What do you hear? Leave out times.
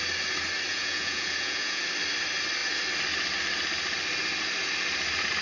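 Electric hand mixer running with a steady whine, its beaters whipping egg whites in a glass bowl into foam for a stiff-peaked batter.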